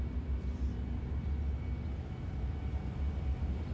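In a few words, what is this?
ambient noise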